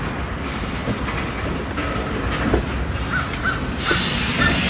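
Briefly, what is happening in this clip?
Loaded ballast hopper cars of a rock train rolling past, with steady wheel rumble.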